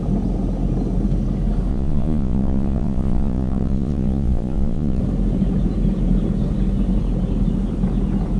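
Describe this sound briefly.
Paddle boat under way.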